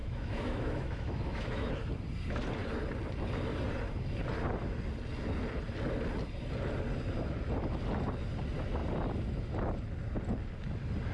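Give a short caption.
Wind buffeting the microphone while riding a mountain bike along a dirt trail: a steady, heavy rumble with frequent knocks and rattles from the bike over bumps.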